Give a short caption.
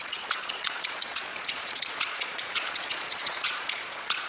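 Two performers playing Chinese bamboo clappers (kuaiban) together.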